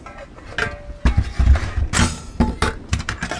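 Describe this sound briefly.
Thin titanium panels and plate of a folding wood stove clinking and knocking against each other as they are handled and fitted into place: a run of light metallic clicks and taps.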